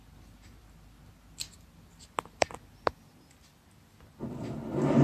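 Small scissors snipping Fittonia stems: a few short, sharp snips in the middle, then a longer, louder scraping rustle near the end.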